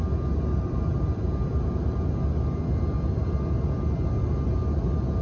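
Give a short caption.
Cabin noise of a Bombardier CRJ-900 landing: steady rumble of airflow and its General Electric CF34 turbofans, with a thin steady whine.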